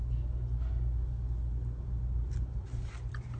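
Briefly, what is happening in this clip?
A steady low rumbling hum.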